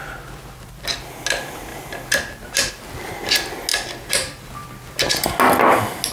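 Irregular metallic clicks and taps as a rifle scope's mount is seated and clamped onto the receiver rail of a Sako TRG M10, with a louder cluster of knocks near the end.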